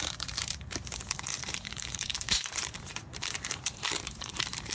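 Trading-card booster pack wrappers crinkling and tearing as a pack is opened, a dense irregular crackle with one sharp snap a little under two and a half seconds in.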